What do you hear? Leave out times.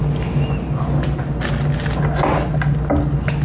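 A child chewing pizza, with soft mouth and handling sounds over a steady low hum.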